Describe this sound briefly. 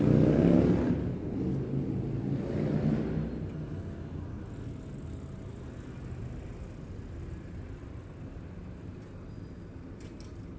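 Motor vehicles passing close by on a city street.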